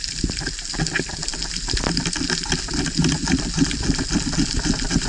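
Underwater sound on a reef: a steady, irregular crackle of many small clicks over a low water rumble.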